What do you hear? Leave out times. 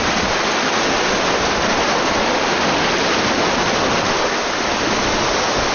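Mountain stream rushing over boulders: a steady wash of white water.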